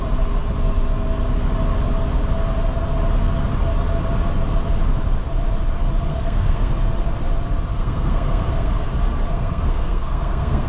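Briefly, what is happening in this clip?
Inside a moving Damri Royal Class coach at road speed: a steady low rumble of engine and tyres, with a few steady whining tones held over it.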